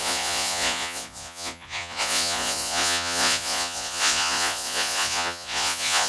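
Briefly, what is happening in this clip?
Clear plastic piping bag crinkling and rustling as it is squeezed and plastic beads tumble out of its cut tip into slime, after a couple of sharp scissor snips.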